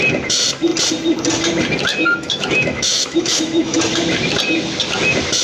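Automatic wire tinning and terminal crimping machine cycling: clicking and clattering of its mechanisms, with a short hiss of air about every two and a half seconds, three times, over a low steady hum.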